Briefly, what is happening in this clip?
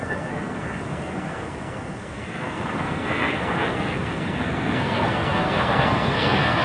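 Four-engined Airbus A340-300 airliner on final approach with its landing gear down. Its CFM56 jet engines run with a steady high whine over a rushing noise that grows steadily louder as it nears.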